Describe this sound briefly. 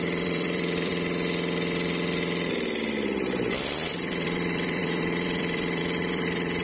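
Kubota four-cylinder diesel, freshly rebuilt with new piston rings, running on a stand.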